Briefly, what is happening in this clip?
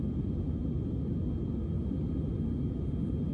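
Steady airliner cabin noise in flight: the dense, even rumble of engines and airflow heard from a window seat of an Airbus A320-family jet, with a faint steady high whine above it.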